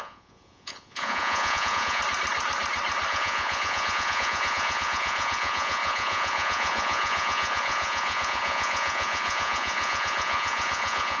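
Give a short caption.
Honda Giorno Crea AF54 scooter's two-stroke 50cc engine starting after a few faint clicks and running loudly and evenly.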